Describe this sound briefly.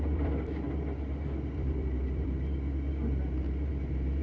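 Stock car engine running steadily at low revs, a constant low rumble.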